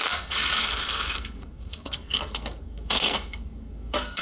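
Cordless impact tool hammering on a clutch pressure-plate bolt in a short loud burst, then running on for about a second as the bolt comes loose. A sharp metallic knock about three seconds in and a smaller one near the end come as the loosened pressure plate is handled.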